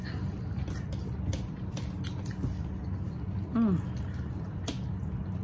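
Wet, clicking mouth sounds of people chewing and slurping noodles close to the microphone, with a short "mm" about three and a half seconds in.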